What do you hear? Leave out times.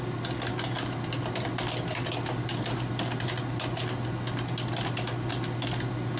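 Typing on a computer keyboard.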